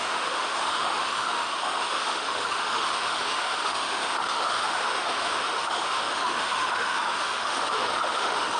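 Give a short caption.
Steady rush of water with small splashes as elephants bathe in a pool, one slapping its trunk into the water.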